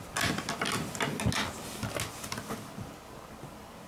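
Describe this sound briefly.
Plastic Lego bricks being handled and pressed together, clicking as plates snap onto the chassis. The clicks come in irregular clusters with short quiet gaps.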